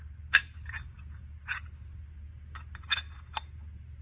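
Light metallic clinks and taps from turbocharger parts being handled, about five in all, the loudest about half a second in, some with a short ring. A low steady hum runs underneath.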